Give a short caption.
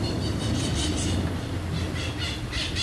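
Birds calling in harsh, high-pitched squawks repeated rapidly in long runs.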